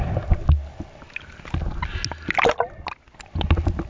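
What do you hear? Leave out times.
Muffled underwater sound picked up through a GoPro's waterproof housing as a spearfisher swims over the seabed: irregular surges of gurgling and sloshing water, scattered with sharp clicks and knocks.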